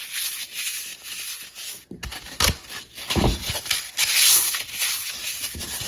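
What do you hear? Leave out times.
Dry, sun-baked green floral foam being crushed and crumbled by hand: fingers press into a pre-scored grid block, grind it to crumbs and snap off cubes. The foam gives repeated crunching and crackling in clusters, with a few abrupt breaks.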